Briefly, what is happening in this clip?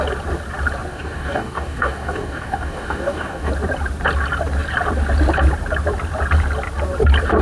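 Water rushing and splashing along the hull of a small wooden sailing dinghy under way in choppy water, with irregular slaps of the bow into waves.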